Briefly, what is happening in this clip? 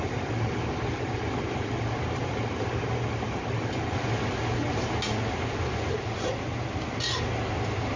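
Metal spoon stirring and scraping in a steel wok of beef chops in thick sauce.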